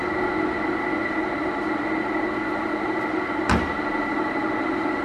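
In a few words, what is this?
machinery hum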